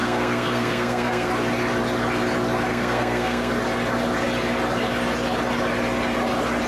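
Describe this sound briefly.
Large aquarium's filter pump humming steadily with water splashing and trickling in the tank.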